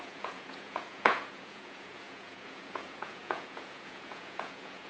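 Wire balloon whisk beating a thin cake batter in a bowl, its wires clicking and tapping against the bowl's sides in an irregular run of light taps, the loudest about a second in.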